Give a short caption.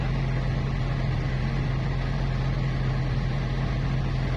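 Boat engine running at a steady speed as a constant low drone, heard from on board the moving boat.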